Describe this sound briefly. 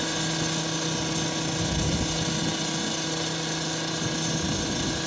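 Handheld rotary cutting saw cutting into the steel body of a garbage truck.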